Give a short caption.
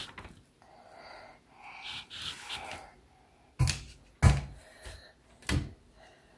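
Scattered light knocks and faint scraping close to the microphone.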